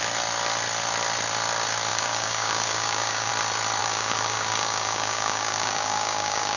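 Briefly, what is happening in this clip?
Hilti brushless cordless impact driver hammering without a break as it drives a 10-inch lag screw into a log stump, under heavy load.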